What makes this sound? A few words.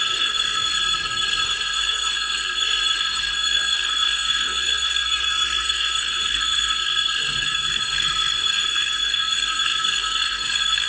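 crossing bell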